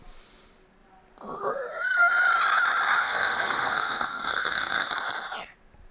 Sound effects > Other
Walking outside on rocks
Outdoors, Footsteps, Walking